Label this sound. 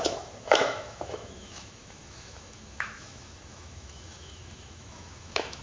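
dishes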